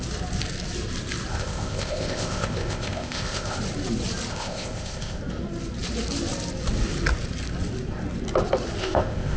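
Hands rolling a kimbap on a bamboo mat: soft rustling and small clicks over a steady background hiss. Three sharp clicks come close together near the end, as the mat and roll are set down.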